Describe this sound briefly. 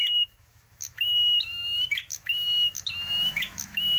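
Caged prenjak merah (ashy tailorbird) calling.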